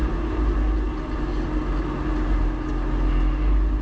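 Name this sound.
vehicle engine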